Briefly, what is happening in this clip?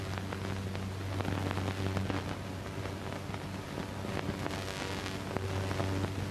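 Steady crackling hiss with a low hum underneath, the surface noise of an old optical film soundtrack.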